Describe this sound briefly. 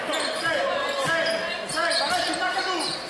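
A handball bouncing and slapping on the wooden court floor again and again, under near-constant shouting from players and spectators in a large hall.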